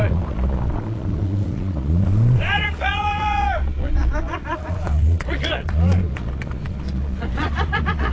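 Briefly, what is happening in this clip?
Car engines revving up and down again and again as one car tows another out of deep snow on a strap, tyres spinning and throwing snow.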